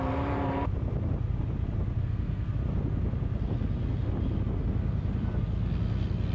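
A steady pitched drone cuts off abruptly about half a second in. Then a side-by-side UTV's engine and exhaust run with a loud, low rumble while driving, with wind noise on the microphone.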